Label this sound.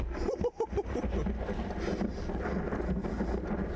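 thunder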